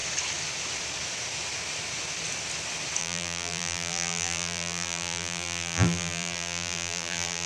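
Steady watery hiss of a pot of coconut-milk curry simmering on a gas stove while coconut milk is poured in. A single dull knock comes about five and a half seconds in.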